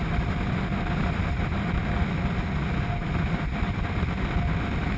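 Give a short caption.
Speedboat under way at speed: the engine's steady drone mixed with the rush of water and spray off the hull.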